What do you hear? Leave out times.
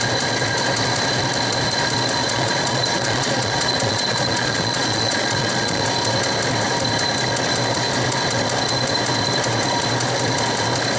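South Bend 10-inch Heavy lathe running with a steady mechanical whir of its gearing, its round-nose tool cutting a taper on a spinning metal bar as the compound rest is hand-fed at a constant rate.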